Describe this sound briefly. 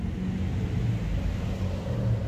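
Street traffic noise with the low rumble of engines passing.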